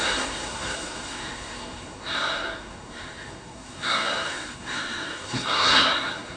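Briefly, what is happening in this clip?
A woman breathing heavily in quick, even breaths that fade away.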